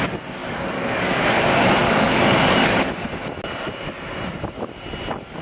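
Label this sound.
jet engine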